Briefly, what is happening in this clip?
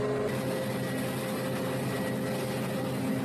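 New Holland FR500 self-propelled forage harvester chopping corn, with a Fendt tractor running alongside: a loud, steady engine drone with a held high whine on top.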